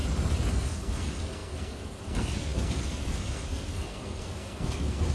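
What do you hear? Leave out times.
A 71-407-01 low-floor tram in motion, heard from inside the car: a loud, steady low rumble of wheels on rail and running gear.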